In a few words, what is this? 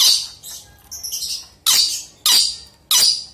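parrot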